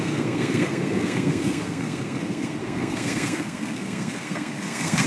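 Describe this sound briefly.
Wind buffeting the microphone of a moving boat at sea, over the rush of water along the hull and a low steady hum.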